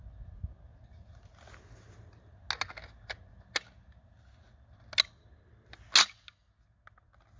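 Metal clicks and clacks of a 1944 Inland M1 carbine being handled: the magazine seated in the magazine well and the action worked. It is a series of short, sharp clicks, with the loudest clack about six seconds in.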